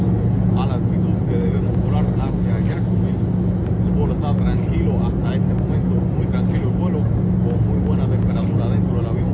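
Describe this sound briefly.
Steady low drone of an airliner cabin in cruise, engine and airflow noise, with a man's voice talking over it.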